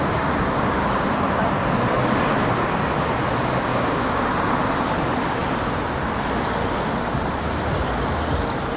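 Steady city street traffic: motor vehicles passing on a busy road in a continuous, even wash of sound.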